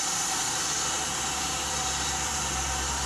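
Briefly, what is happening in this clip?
Steam locomotive venting steam: a loud, steady hiss.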